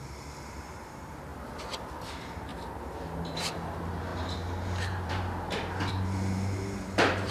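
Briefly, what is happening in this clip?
Plastic body-filler spreader scraping and working body filler across a disposable mixing board: soft, irregular scrapes and clicks over a low steady hum.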